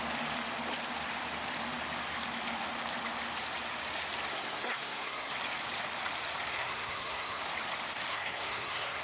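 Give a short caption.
Steady splashing and trickling of water from a small garden-pond waterfall.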